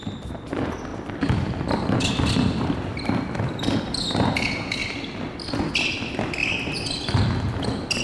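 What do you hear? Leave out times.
Basketball being dribbled and passed on a hardwood gym floor, with sneakers squeaking in short high chirps as players cut and stop.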